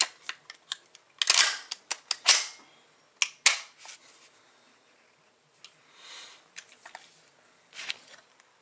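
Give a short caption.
Henry pump-action .22 LR rifle being worked by hand: the slide racked back and forth in a series of sharp metallic clacks, often in quick pairs, with fainter clicks of the action between and pauses in between strokes.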